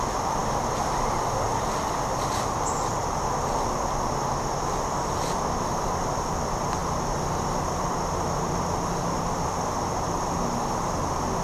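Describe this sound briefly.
Steady high-pitched insect chorus trilling without a break, over a steady low rushing noise, with a few faint short chirps now and then.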